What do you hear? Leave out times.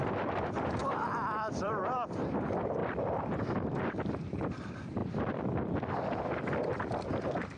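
Wind rushing over a helmet-mounted action camera's microphone as a mountain bike descends a dry, stony dirt trail at speed, with constant tyre roar and rattling knocks from the bike over the rough ground.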